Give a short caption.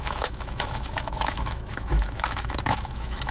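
Foil blind bag of a Funko Mystery Mini crinkling as it is handled and squeezed to feel the figure inside, with a few sharp clicks and snaps.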